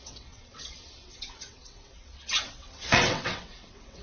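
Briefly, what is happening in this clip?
Live eels writhing in shallow water, with a few short splashes and drips.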